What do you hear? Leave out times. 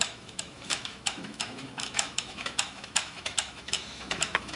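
Small screwdriver tightening metric screws into a plastic wing retainer on a foam fuselage.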